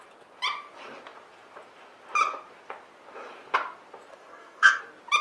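Squeaker in a plush fox toy squeaking as a Basset Hound bites and chews it: about six short squeaks at irregular intervals.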